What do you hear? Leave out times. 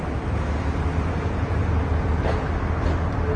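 New subway cars on temporary transport bogies rolling slowly over the rails under a diesel locomotive's push.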